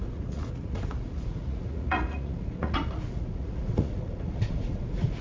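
A few light clicks and clinks of kitchen items being handled, the clearest about two seconds in with a brief ring, over a quiet low hum.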